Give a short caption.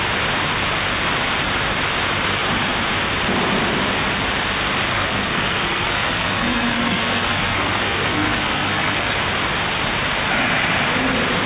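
Steady, even hiss of recording noise, with a few faint, brief murmurs underneath.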